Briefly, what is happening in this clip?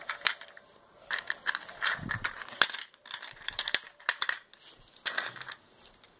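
Handling noise: irregular clicks, taps and scraping rustles of objects being moved close to the microphone.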